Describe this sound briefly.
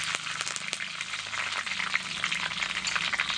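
Curry leaves and dried red chillies sizzling and crackling in very hot sesame oil in an iron kadai, the stove already switched off, with a steady spatter of tiny pops. A faint low hum joins in later.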